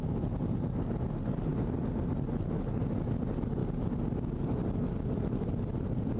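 Steady rumble of road and wind noise heard from inside a moving car.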